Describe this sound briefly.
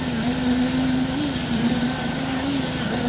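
An engine running steadily, a constant drone whose pitch wavers slightly.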